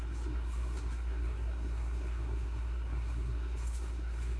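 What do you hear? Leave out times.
A steady low rumble fills the small room throughout.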